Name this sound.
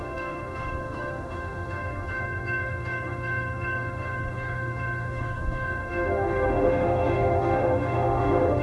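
locomotive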